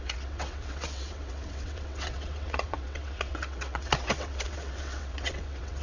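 Rustling and scattered light clicks of plastic banknotes and a cash binder's plastic zip pouches being handled, over a faint steady low hum.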